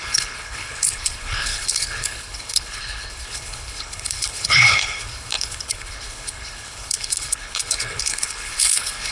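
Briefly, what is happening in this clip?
Metal carabiners and climbing hardware clinking and clicking as they are handled and clipped, in scattered sharp clicks.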